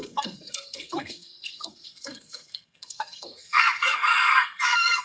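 A rooster crowing once, about four seconds in, in two parts with a short break near the end. Before it there are soft chicken clucks and small scratching knocks.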